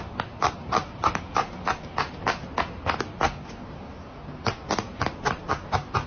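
Bubbles of a jumbo silicone pop-it fidget toy being pressed in by hand, popping in a steady run of about three pops a second. The popping stops for about a second just before the midpoint, then starts again a little faster.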